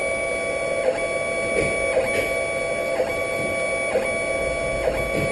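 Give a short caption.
3D printer running a print.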